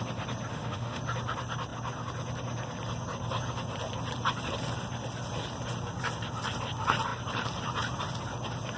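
Dogs panting with open mouths as they play, with two brief louder sounds about four and a half and seven seconds in.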